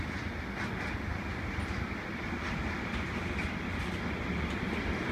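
Long container freight train rolling past: a steady rumble of wagons and steel wheels on the rails, with a few faint clicks.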